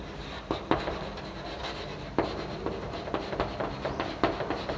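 Chalk writing on a blackboard: faint, irregular taps and short scratches as the chalk stick strokes out letters.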